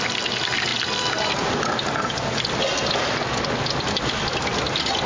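Hot oil in a deep fryer sizzling and crackling steadily as battered twigim (Korean tempura) fries.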